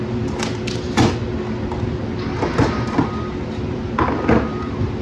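Hard plastic clicks and knocks from handling gel blaster toy gun parts and their clear plastic packaging tray: about seven sharp knocks in uneven clusters over a steady low hum.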